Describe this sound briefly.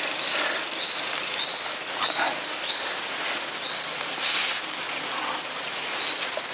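A continuous, high-pitched insect chorus, with short chirps recurring over it.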